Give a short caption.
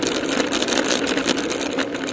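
Steady whirring rush of road bikes riding fast in a paceline: tyres on asphalt, drivetrains and wind on the microphone.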